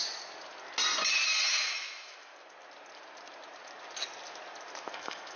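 Metal spatula scraping and clinking against a wok of tomato sauce for about a second, followed by a few faint clicks.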